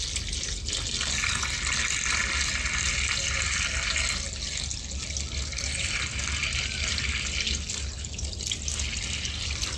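Liquid chemical solution poured in a steady stream from a plastic bucket onto wheat straw in a plastic drum, splashing and trickling through the straw as it is soaked for mushroom substrate. The stream eases off near the end.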